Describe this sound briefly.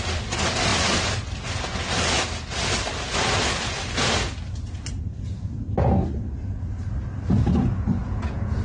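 Clear plastic bag crinkling and rustling as it is pulled off a pair of steel coil springs.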